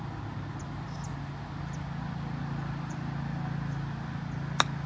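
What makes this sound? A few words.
golf club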